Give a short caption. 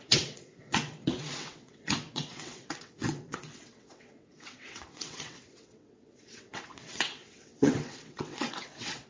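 Hands kneading and squeezing a large batch of thick white slime in a plastic tub.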